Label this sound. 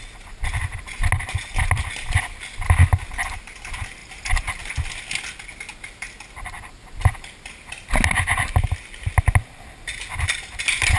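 paintball gun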